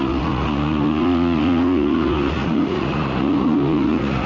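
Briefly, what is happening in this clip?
2023 Kawasaki KX450SR's single-cylinder four-stroke engine being ridden hard on a motocross track, its note rising and falling with throttle and gear changes.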